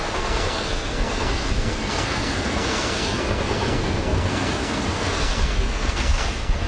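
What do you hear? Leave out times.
Double-stack intermodal freight train's well cars rolling past at close range: a steady rumble and rattle of steel wheels on the rails, with a few louder clanks.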